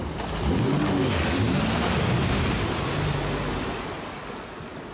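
Sea-Doo personal watercraft running hard in a tight turn, its engine pitch rising and falling, with the rush of its spray. Loudest a second or two in, then dying away as the craft slows.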